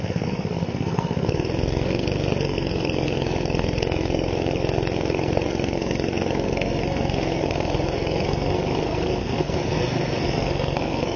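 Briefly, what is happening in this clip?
Go-kart's small engine running close up, its pitch rising and falling as the driver opens and lifts the throttle through the corners.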